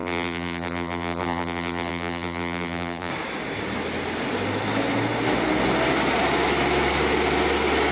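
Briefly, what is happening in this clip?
Bobcat T40180 telehandler's diesel engine running.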